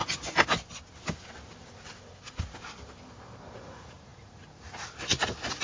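Plastic kick-panel trim handled and pressed back into place by hand: scattered clicks and taps with light rubbing, and a quick run of clicks near the end as the panel snaps home.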